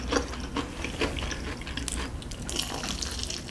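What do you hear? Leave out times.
Close-miked eating of spicy stir-fried ramen noodles: several loud slurps.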